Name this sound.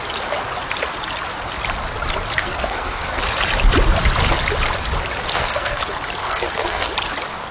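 aquarium water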